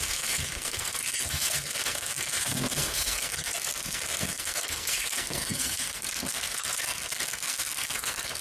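Small plastic bags of diamond-painting drills crinkling and rustling continuously as they are gathered up and packed, with many small crackles.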